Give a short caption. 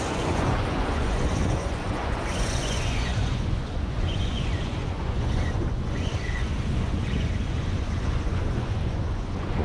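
Sea waves washing against rocks, with wind buffeting the microphone in a steady low rumble.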